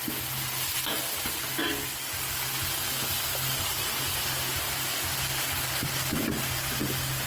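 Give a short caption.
Vegetables stir-frying in a wok: steady sizzling, with the metal spatula scraping and clicking against the pan over a low steady hum.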